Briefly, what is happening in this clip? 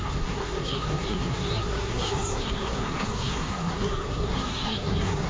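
Electric boat motor humming quietly with a faint steady whine, while small birds chirp now and then.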